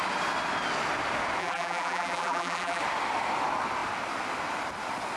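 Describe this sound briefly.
Road traffic dominated by a coach's engine running at the kerb.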